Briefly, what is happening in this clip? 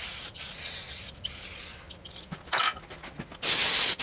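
Aerosol brake cleaner spraying onto a bare engine block in bursts.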